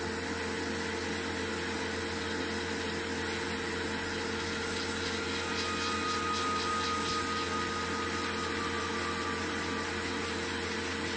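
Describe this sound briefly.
Hot-air rework gun blowing steadily, a constant hiss with a fixed fan hum, its nozzle held against the phone's back cover to soften the adhesive before the back is pried off.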